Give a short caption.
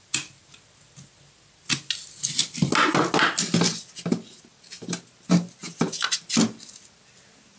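Small clicks and rustles of hands handling the plastic housing, switch and wiring of an opened angle grinder, irregular and in short clusters, as wires and parts are pushed into place.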